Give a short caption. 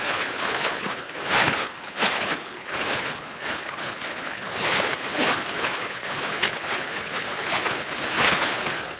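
Large plastic tarp being pulled open, unfolded and shaken out, crinkling and rustling in a string of loud swishes as it is handled and spread.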